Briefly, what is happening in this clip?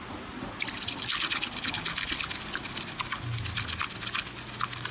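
Bamboo matcha whisk (chasen) whisking tea in a ceramic bowl.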